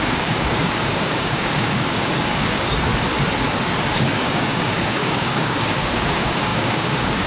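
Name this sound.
background noise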